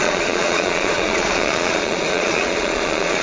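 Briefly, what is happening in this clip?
Hot air rework station blowing a steady rushing hiss while reflowing a MOSFET back onto a laptop motherboard.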